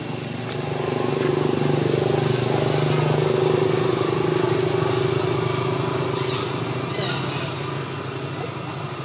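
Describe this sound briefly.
A motor vehicle engine passing by.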